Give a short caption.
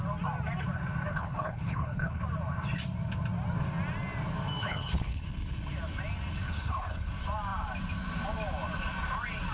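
Simulated rocket-launch rumble played through a ride capsule's speakers, a heavy steady low noise.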